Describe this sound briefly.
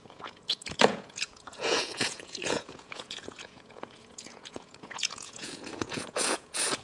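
Close-miked eating of braised pig's trotters: wet, sticky chewing and biting with many short lip smacks and clicks. Several longer sucking sounds stand out.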